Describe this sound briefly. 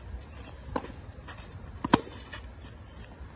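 Tennis ball struck back and forth in a baseline rally on a clay court: sharp racket-on-ball pops.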